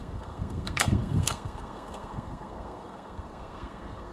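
Two sharp clicks about half a second apart, then a steady faint hiss of wind on the microphone.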